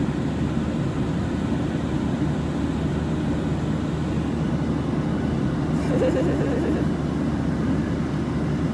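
Steady low cabin noise of an airliner in flight: engine and airflow sound, even throughout.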